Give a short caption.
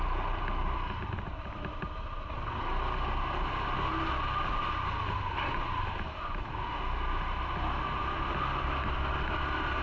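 Motorcycle engine running on the move, its pitch rising and falling with throttle and gear changes, over wind and road noise.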